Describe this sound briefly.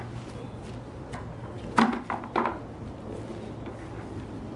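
Red plastic drum body of a Henry vacuum cleaner being kicked and tumbling on grass.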